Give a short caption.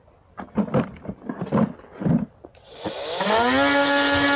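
A few sharp clicks from plastic pieces being handled.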